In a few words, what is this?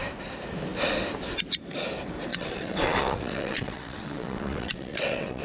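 breathing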